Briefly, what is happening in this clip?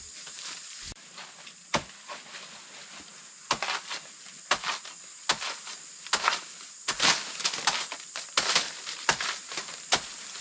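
A blade chopping into banana plant stalks and leaves: a long run of irregular sharp cuts and crunches, mixed with the rustle of dry banana leaves. A steady high insect buzz runs underneath.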